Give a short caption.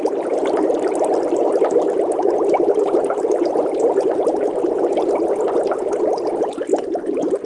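Aquarium air bubbles bubbling steadily in the tank water, a continuous dense stream of small pops and gurgles.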